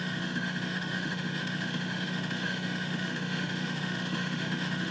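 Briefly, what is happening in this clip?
Westerbeke 30C marine diesel running steadily, with vibration and rattling at the rear of its PRM-80 transmission. The rattle is the sign of the engine being out of alignment with the sonic drive, by about 30 thousandths in the vertical plane.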